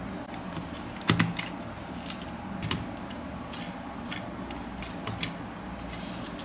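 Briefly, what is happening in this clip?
Irregular small clicks and taps of plastic and metal phone parts and small tools being handled as a smartphone is put back together, over a faint steady hum.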